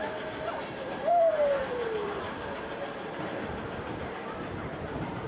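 Small fairground ride train running past, with a steady whine and a loud tone about one and a half seconds in that slides down in pitch over about a second.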